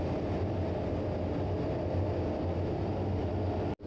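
A pack of MotoGP racing motorcycles running hard on the straight, a dense, steady wall of four-stroke engine noise from many bikes at once. It drops out suddenly for a moment about four seconds in.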